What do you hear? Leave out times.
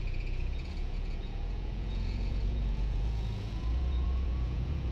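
Volvo B9TL double-decker bus's Euro 3 straight-six diesel heard from inside the passenger cabin while driving, its low drone rising and falling in pitch as the bus accelerates and changes gear, with a faint whine gliding up and down.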